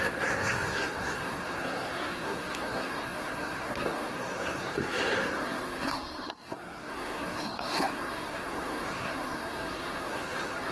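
Rural outdoor ambience by a frozen pond: a steady hiss with scattered faint bird calls and a few sharp clicks. The sound drops out briefly about six and a half seconds in.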